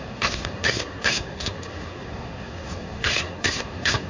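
A tarot deck being shuffled: short card snaps, several in the first two seconds, a pause, then a sharper, louder snap a little past three seconds in followed by two more.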